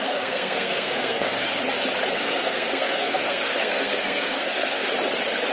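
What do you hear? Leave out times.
A shallow rocky stream running over stones and a small cascade: a steady, even rush of water with no breaks.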